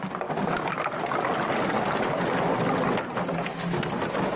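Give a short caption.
Many empty plastic bottles tumbling out of sacks onto a concrete floor, a dense, continuous clatter of bottles knocking against each other and the ground.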